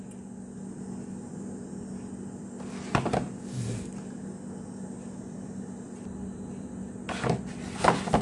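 Handling noises from die-cast collector packages: a couple of soft knocks, then a cluster of sharper knocks and rustles near the end as the plastic-fronted blister cards on their metal tins are moved and set down. A steady low room hum runs underneath.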